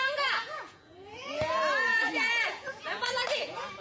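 Young children's high-pitched voices calling out, the words not made out.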